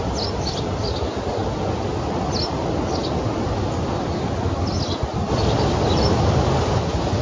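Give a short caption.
Wind in the tree's leaves with a steady low rumble, and short, high bird chirps in small groups of two or three, several times over.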